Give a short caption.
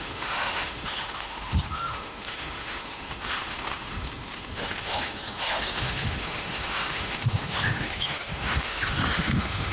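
A troop of gray langurs moving about on a plastic tarp and dry leaf litter: irregular rustling and crackling of leaves and plastic.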